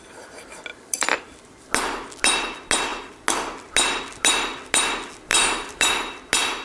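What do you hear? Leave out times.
Hand hammer forging a hot steel bar on a 66 lb cast steel anvil.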